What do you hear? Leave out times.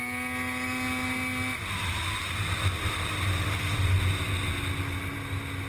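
Racing supermoto quad's engine heard from onboard at full pace: the revs climb in long rising sweeps as it accelerates out of the corners, dropping back as it slows for the bends, with a steady rush of noise underneath.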